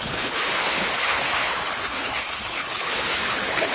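Steady outdoor wash of sea water lapping at a rocky shoreline, mixed with wind noise on the microphone.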